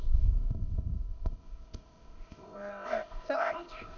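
Players shouting on a football pitch: one call held for a moment, then more short shouts in the second half. Before that, a low rumble of wind on the microphone and two sharp knocks about one and a half seconds in.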